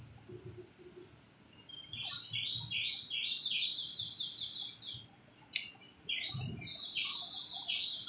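Small songbirds chirping: high, thin chirps and runs of short falling notes, about three or four a second. One run starts about a third of the way in, and another starts two-thirds of the way in.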